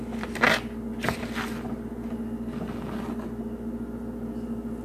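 Paper instruction sheet rustling as it is handled, with a short crackle a little under a second in and softer ones around a second and a half, over a steady low electrical hum.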